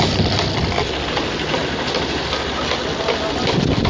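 Scattered light clicks and ticks at uneven intervals over a steady outdoor background hiss.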